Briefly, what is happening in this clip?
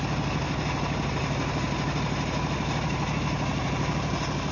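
Homemade bandsaw mill running steadily, its blade sawing slabs of hard jowar wood.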